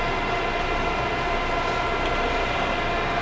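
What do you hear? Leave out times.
Steady machine hum with several held tones from restaurant equipment such as refrigeration and ventilation.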